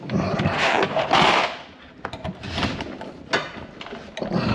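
Insulated electrical wires being pulled by hand into a metal junction box: several rubbing, scraping swishes as the cable drags through, with a single sharp click about three and a half seconds in.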